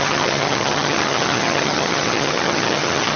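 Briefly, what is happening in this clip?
A fast river tumbling over rocks below a tall waterfall: a steady, even rush of water that does not change in level.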